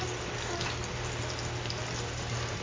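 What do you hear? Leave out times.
Chopped hog plum and green chillies sizzling steadily in oil in a frying pan, with a spatula scraping and stirring them.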